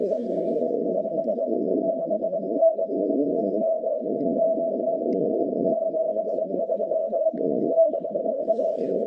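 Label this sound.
radio transceiver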